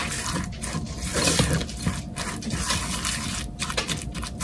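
Silicone spatula stirring a thick, wet batter of oats, cottage cheese and egg substitute in a glass bowl: faint stirring in uneven, repeated strokes.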